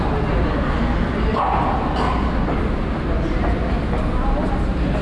soundmap nrw: social ambiences/ listen to the people - in & outdoor nearfield recordings